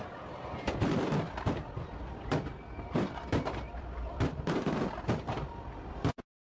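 Fireworks display: aerial shells and ground effects going off in an irregular string of sharp bangs, about two a second, over a continuous crackle and rumble. The sound cuts out abruptly to dead silence near the end.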